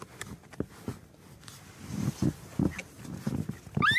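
Papillon dogs growling in several short bursts while snapping at a plastic snow shovel, after a few sharp crunches and scrapes of the shovel and snow in the first second or so.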